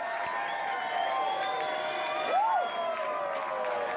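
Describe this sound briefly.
Large concert crowd cheering and clapping.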